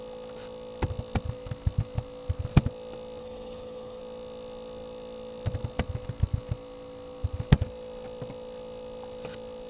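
Computer keyboard typing in short bursts of keystrokes, with a few sharper, louder clicks, over a steady electrical hum.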